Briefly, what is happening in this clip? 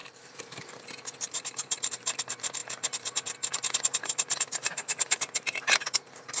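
Ratchet wrench clicking rapidly as the cylinder head nuts of a Yamaha DT100 two-stroke engine are loosened, with small metal clinks of the nuts and tools.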